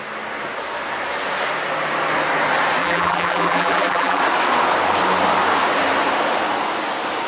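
A car driving past on the street, its tyre and engine noise swelling to a peak about four seconds in and then fading away.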